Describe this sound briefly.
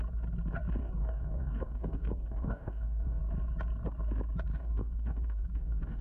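Mountain bike ridden over a dirt singletrack, heard from the rider's mounted camera. A steady low rumble runs throughout, with frequent short rattles and knocks as the bike goes over bumps.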